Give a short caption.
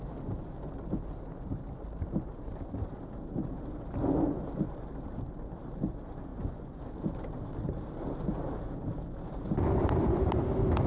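Hurricane wind and heavy rain rushing across the microphone.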